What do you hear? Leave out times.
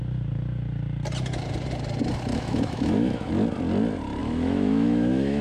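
Motorcycle engine running steadily during a ride.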